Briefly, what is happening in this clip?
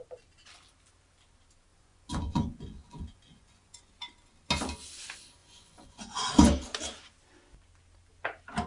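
A hot perforated steel casting flask and metal tongs knocking and scraping as the flask is handled and set onto a vacuum casting machine, with several sharp metallic clanks.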